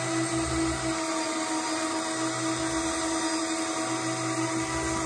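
Electric fishing reel's motor whining steadily at an even pitch as it winds the line and rig up from the bottom.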